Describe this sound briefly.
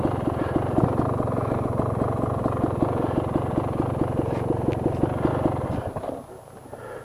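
Dirt bike engine running at low, steady revs with a rapid even pulse and a few sharp knocks.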